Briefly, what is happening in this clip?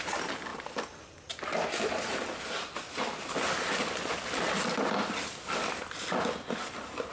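Plastic art-supply boxes and a palette clattering, rattling and rustling as they are handled and packed into a backpack, in uneven bursts.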